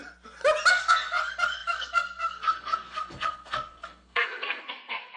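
Men laughing hard, loud laughter in quick repeated pulses starting about half a second in and dying down near the end.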